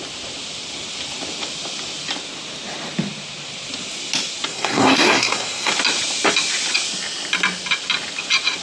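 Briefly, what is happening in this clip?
Small metallic clicks and ticks of a hex (Allen) key turning a short bolt into a rack mounting block.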